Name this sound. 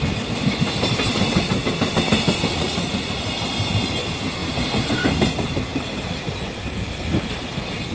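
freight train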